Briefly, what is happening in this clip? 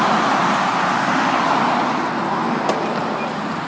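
Highway traffic passing.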